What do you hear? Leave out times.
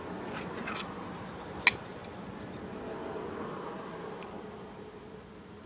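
Light handling clicks of a V-Tech grip panel being held and shifted against an airsoft 1911 frame, over a steady faint hiss.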